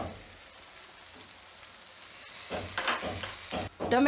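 Green beans and tomato sizzling gently in a wok, with a silicone spatula stirring and scraping through them a few times near the end.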